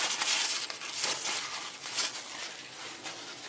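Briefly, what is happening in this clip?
A rag rustling and rubbing as it wipes the engine's cylinder head.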